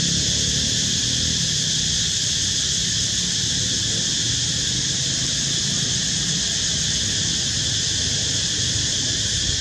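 Steady, high-pitched chorus of insects droning without a break, over a low rumble.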